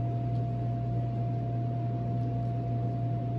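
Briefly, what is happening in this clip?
Steady low machine hum of commercial kitchen equipment, with a constant faint whine above it; three faint clicks are spread through it.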